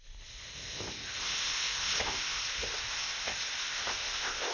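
Burger patties sizzling on a small portable grill, fading up out of a brief silence into a steady hiss, with faint light clicks about every second.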